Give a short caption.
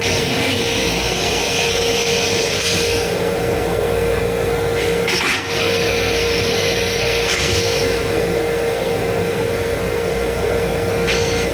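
Metro-North M7 railcar restroom: a steady hum throughout, a few sharp knocks from the toilet seat and fittings, and several short hissing rushes.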